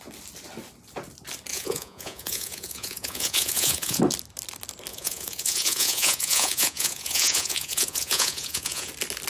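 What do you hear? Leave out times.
Cellophane wrapper of a trading-card cello pack crinkling and tearing as it is opened.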